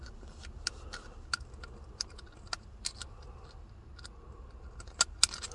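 Scattered light clicks and ticks, about a dozen spread over several seconds, as a threaded shift knob is turned and handled on a car's gear shifter, over a faint low hum.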